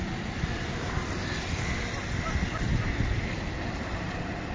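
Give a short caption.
A low, uneven rumble of outdoor background noise, with no clear gull calls standing out.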